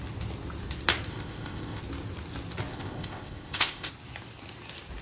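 Charcoal fire crackling under skewered kebabs, a scatter of small ticks with two sharp pops, about a second in and near four seconds, over a steady low rumble.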